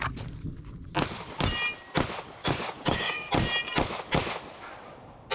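Handgun fired rapidly at steel targets: about nine shots from about a second in, several of them followed by the ringing clang of a steel plate being hit. The last shot comes after a pause of about a second, near the end.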